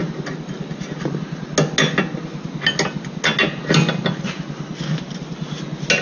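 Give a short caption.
Hand ratchet clicking and metal tools clinking while a lower ball joint nut is tightened, in irregular bursts of sharp clicks over a steady low hum.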